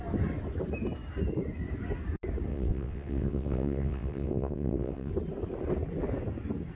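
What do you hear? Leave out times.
Outdoor railway-platform ambience: a steady noisy rumble of wind on the microphone, with indistinct voices in the background.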